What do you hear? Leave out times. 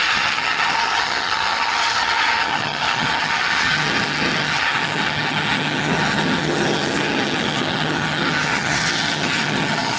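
Bombardier CRJ-900's two rear-mounted General Electric CF34 turbofans running at low power as the jet taxis along the runway: a steady whine over a rushing, rumbling roar that swells and eases slowly.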